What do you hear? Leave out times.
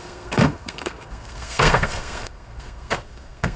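Hands moving a plastic toolbox and a portable compressor fridge on a wooden floor: scattered knocks, clicks and scrapes, a power cable being plugged in, and the fridge lid opening.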